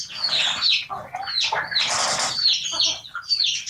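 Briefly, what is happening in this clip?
Small birds chirping in quick, repeated short notes all through, with brief rustles of wet wipes and diaper now and then.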